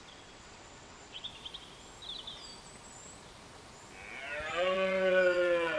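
Red deer stag roaring in the rut: one long roar of about two seconds near the end, falling in pitch as it dies away. A few small birds chirp briefly before it.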